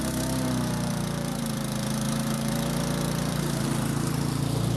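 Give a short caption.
20-year-old Rover petrol lawnmower engine starting on a pull of the starter cord.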